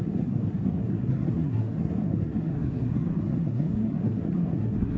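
Steady engine and airflow noise inside the cabin of a Boeing 737-800 in flight, from its CFM56-7B turbofans. It is a loud, even, low-pitched rush with no changes.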